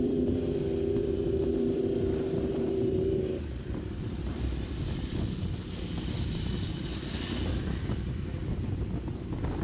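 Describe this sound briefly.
Yamaha R1 60th Anniversary's crossplane inline-four through an Austin Racing exhaust, heard from the rider's seat.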